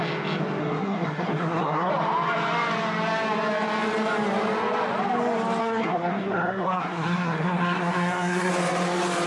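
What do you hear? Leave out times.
Several four-cylinder compact stock cars racing on a short oval. Their engines run together at changing revs, with layered engine notes rising and falling as the pack goes round.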